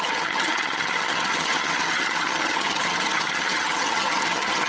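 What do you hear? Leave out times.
Atlas lathe running at speed with a router bit in the chuck, milling a slot in an aluminium block on the cross slide.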